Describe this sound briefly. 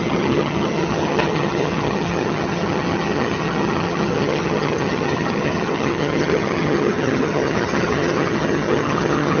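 Preet 987 combine harvester running while harvesting: a steady mechanical din of engine and working machinery, with scattered light ticks.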